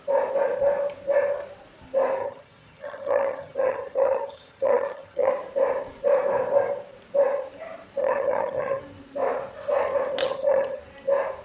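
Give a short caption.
A dog whining and yipping over and over in short pitched cries, with spoons and forks clinking on plates.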